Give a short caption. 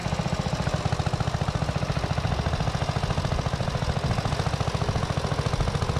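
1948 Trusty two-wheeled pedestrian tractor's 600cc single-cylinder JAP petrol engine running steadily while pulling a plough, with a fast, even single-cylinder beat.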